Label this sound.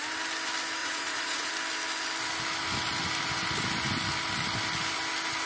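cordless screwdriver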